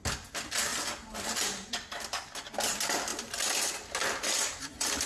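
Knives and kitchen utensils clattering in a drawer as hands rummage through it: a stream of irregular clinks and knocks.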